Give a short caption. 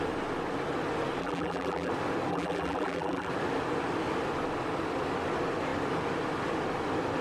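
Steady cockpit noise of a Cessna Citation Encore business jet in flight on approach, a constant rush of airflow and engine drone.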